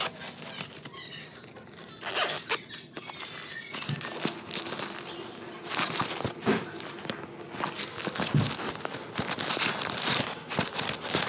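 Hands rummaging in a nylon backpack: the fabric rustling and scraping in irregular bursts, with sharp clicks here and there.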